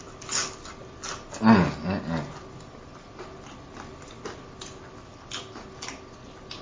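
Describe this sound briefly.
Close-miked biting and chewing of a crisp hardshell steak taco.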